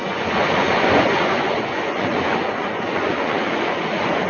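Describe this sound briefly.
Steady rushing of wind and choppy river water, with wind blowing on the microphone.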